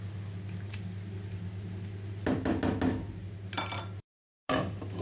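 Spatula stirring gravy in a cooking pot, then a quick cluster of sharp knocks and clinks of the utensil against the pot about two and a half seconds in, with a short ringing clink just after.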